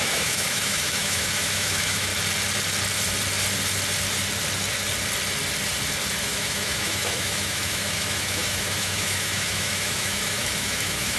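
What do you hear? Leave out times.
Ground chili spice paste sizzling steadily in oil in a wok while being stirred with a spatula, as it is fried until cooked through before the water goes in.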